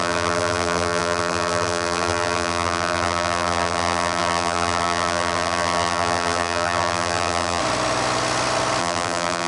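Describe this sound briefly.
Allis-Chalmers WD tractor's four-cylinder engine starting up and settling into a steady run.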